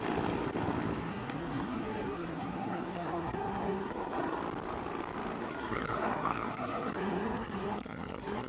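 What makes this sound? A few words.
helicopter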